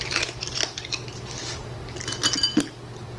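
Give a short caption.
A raccoon moving about a hard kitchen floor and handling food in a bowl: irregular small clicks, taps and rustles of its claws and paws on the floor and bowl, over a steady low hum.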